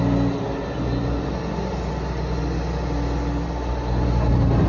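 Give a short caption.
Liebherr R940 Demolition excavator's diesel engine running steadily.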